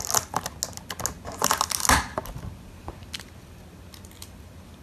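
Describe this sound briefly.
Plastic Plarail toy train cars being handled.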